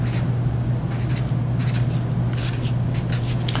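Marker pen scratching on paper as numbers are written, in a run of short, separate strokes over a steady low hum.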